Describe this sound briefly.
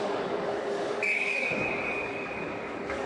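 Indoor ice hockey rink noise during a face-off: echoing knocks and scrapes of skates and sticks on the ice.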